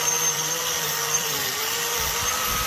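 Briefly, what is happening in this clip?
Two short knocks in near quiet.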